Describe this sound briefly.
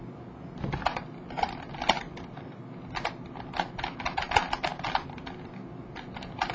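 A Skewb twisty puzzle being turned fast in a speedsolve: quick runs of plastic clicks from its pieces rotating, broken by short pauses. The turning ends with a single loud thump as the solve finishes and the puzzle is put down.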